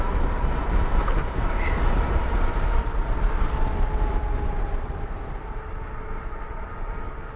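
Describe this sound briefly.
Wind rushing over the microphone and knobby fat tires on pavement at about 40 mph, with the steady whine of a Bafang Ultra Max 1000 W mid-drive motor at full power.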